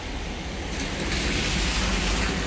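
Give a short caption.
Cars passing slowly on a rain-soaked road, their tyres hissing on the wet tarmac over a low engine rumble.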